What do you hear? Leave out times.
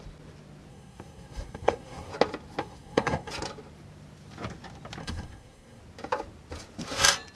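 A metal-cased 30 V 10 A bench power supply being handled on a workbench: scattered knocks, taps and clicks as it is shifted and turned over.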